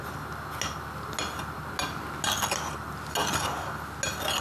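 Metal spoon clinking against a ceramic bowl while stirring breadcrumbs, a light clink every half second or so.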